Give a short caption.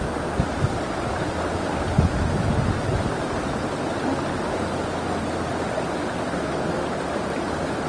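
Shallow river rushing steadily over rocks.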